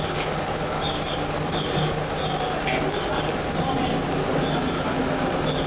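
Cricket trilling: a high, rapidly pulsed trill that breaks off briefly twice.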